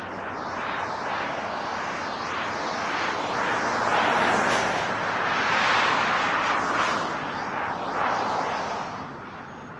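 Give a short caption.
Aircraft passing overhead.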